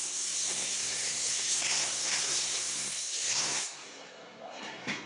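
Compressed air hissing from a Holemaster CNC drilling machine's pneumatics, starting suddenly and cutting off about three and a half seconds in, with a few short knocks during the hiss.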